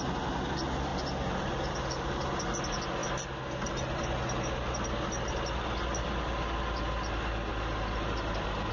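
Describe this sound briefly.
Engine of a Chevrolet vehicle running steadily on the move, heard from inside the cab as a continuous low drone with road noise and scattered light ticks.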